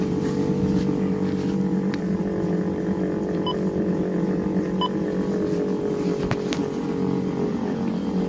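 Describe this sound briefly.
Federal Signal STH-10A outdoor warning siren sounding a steady tone during a test.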